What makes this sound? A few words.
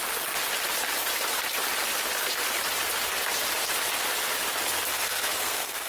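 rain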